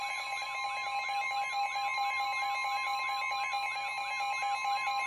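Several NOAA weather radios going off together: steady alert tones with a fast warbling siren about three times a second over them. This is the alarm that comes before a tornado warning broadcast.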